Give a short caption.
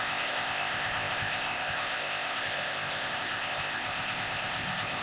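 An 8-axis CNC drilling machine running steadily in automatic mode, its spindle drilling holes around a pitch circle in a cast housing, with a steady whine over the machine noise.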